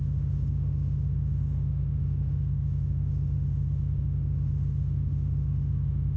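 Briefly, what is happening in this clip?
An Endeavour diesel railcar running steadily along the track, heard from inside the carriage as a loud, steady low drone with a constant deep hum from its diesel engine.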